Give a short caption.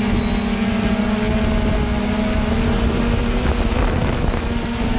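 3DR Iris+ quadcopter's brushless motors and propellers running in flight, a steady hum and high whine heard from the drone's own camera, with wind rushing over the microphone.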